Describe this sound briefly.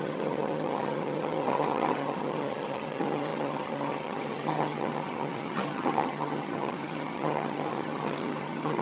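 Fukuoka City Subway 1000N-series train running, heard from inside the passenger car: a steady rumble of wheels on rail with irregular clicks and knocks from the track.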